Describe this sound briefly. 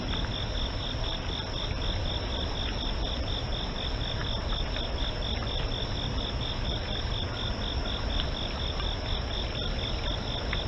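Night insect chorus: a fast, evenly pulsing trill with a steadier higher tone above it, over a low hiss.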